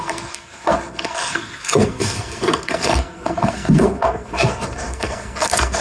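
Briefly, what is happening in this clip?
Toiletries being put down and slotted into ceramic cup holders and trays on a plastic bathroom cart: a string of light knocks and clatters.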